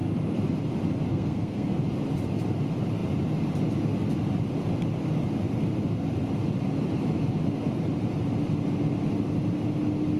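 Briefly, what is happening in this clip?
Jet airliner cabin noise heard beside the wing: steady engine and airflow noise with faint hums, first aboard an Airbus A320-family jet.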